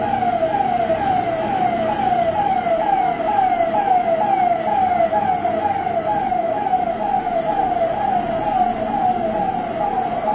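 Police vehicle siren sounding in a fast repeating pattern, each cycle a quick downward sweep in pitch, about three a second.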